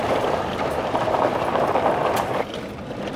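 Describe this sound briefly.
Vehicle driving on a gravel dirt road, heard from inside the cab.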